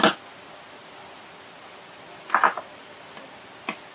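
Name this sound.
soldering iron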